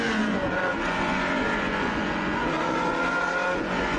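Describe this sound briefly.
Ferrari Mondial 3.2's V8 with a custom exhaust, heard from inside the cabin, revving up under acceleration.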